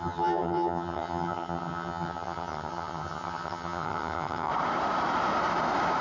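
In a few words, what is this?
train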